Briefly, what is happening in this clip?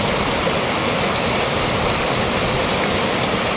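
Rocky mountain stream rushing over boulders in small cascades.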